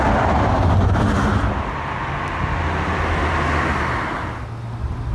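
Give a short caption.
A road vehicle passing by.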